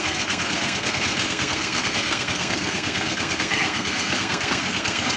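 Homemade hammer-mill rock crusher running with a steady, loud clatter as stones poured in from a sack are crushed by its spinning hammers.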